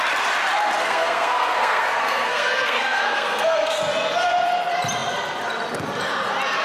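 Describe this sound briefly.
Spectators and players calling out and shouting over a live basketball game in a large gym, with a basketball bouncing on the hardwood court at times.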